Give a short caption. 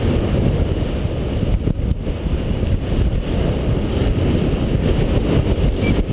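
Wind rushing over the microphone of a paraglider in flight, a dense low rumble. A flight variometer on the pilot's instrument pod sounds through it.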